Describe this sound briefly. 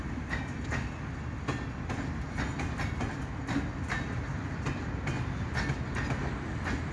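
Stone-loaded freight hopper wagons rolling steadily past, their wheels clicking and clattering over the rail joints in a continuous run.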